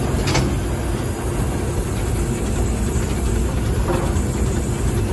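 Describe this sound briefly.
Steam road locomotive running under way, heard from its cab: a steady, loud mechanical running noise.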